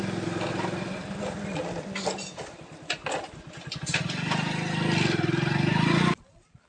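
Hero HF Deluxe motorcycle's small single-cylinder engine running as it is ridden slowly. It holds steady, eases off after about a second with a few knocks and clicks while the bike rolls, then picks up again, and the sound cuts off sharply near the end.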